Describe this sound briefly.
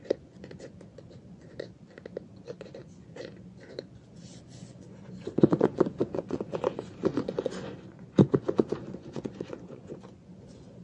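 Fingers tapping and scratching on a bamboo paddle hairbrush, over its wooden back and its wooden bristle pins.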